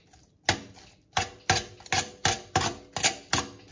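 Two metal forks shredding smoked beef cheeks in a perforated stainless-steel gastronorm pan, the tines clicking and scraping against the steel in a quick run of sharp clicks, about three a second, starting about half a second in.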